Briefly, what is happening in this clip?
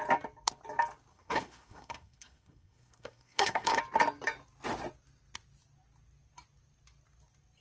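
Hands rummaging through burnt rubbish and debris.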